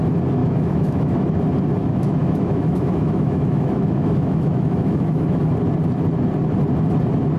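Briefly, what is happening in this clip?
Steady in-flight cabin drone of an Airbus A350-900, heard from a window seat beside its Rolls-Royce Trent XWB turbofan: engine and airflow noise with a low hum, unchanging throughout.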